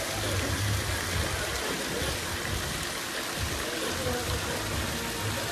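Steady splashing and spattering of water from fountains spouting into a swimming pool, with faint distant voices.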